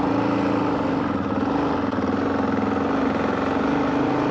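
Yamaha Ténéré 660 motorcycle engine running at a steady speed while riding, its pitch holding level, with wind and road noise underneath.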